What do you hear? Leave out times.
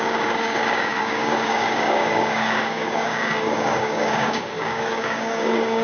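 Hand-held immersion blender running steadily with its blade head down in a glass jug, whipping xanthan gum into water and chamomile infusion to thicken it into a gel. It gives a steady motor whine with a pitch that wavers slightly as it works.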